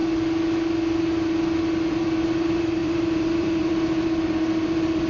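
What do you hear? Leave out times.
Quadcopter's electric motors and propellers humming steadily, heard close from the onboard camera, with a constant thin high whine above; the pitch shifts slightly a couple of times as the throttle changes.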